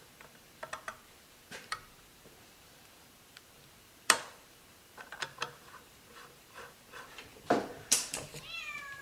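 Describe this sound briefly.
Light metal clicks and clinks of lathe headstock gears and small parts being handled and fitted onto the spindle.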